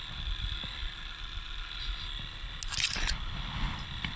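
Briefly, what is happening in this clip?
Scuffling and knocking as a calf is held against a metal pen gate.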